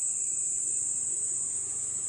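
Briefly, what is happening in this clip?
A steady, high-pitched insect chorus, one unbroken drone that does not rise or fall.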